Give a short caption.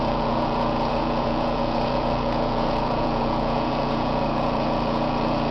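Sawdust-handling machinery running with a loud, steady drone of several held tones as the chute feeds sawdust into a bulk bag.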